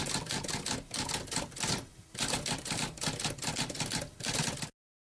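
Typewriter typing: a fast, uneven run of key strikes with a short break a little past one and a half seconds in, stopping abruptly about four and a half seconds in.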